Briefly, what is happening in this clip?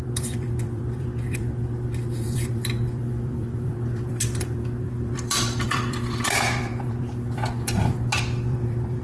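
Drill bit case being handled and its lid shut: a scatter of sharp clicks and knocks.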